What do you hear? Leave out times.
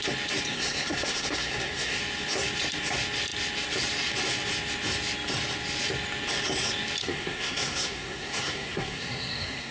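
Water-soluble pencil scratching and rubbing across a wetted sheet of paper in many short sketching strokes.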